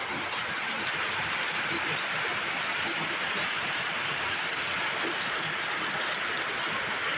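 Hail falling hard with heavy rain, hailstones pelting the ground, walls and roofs in a dense, steady clatter of many small impacts.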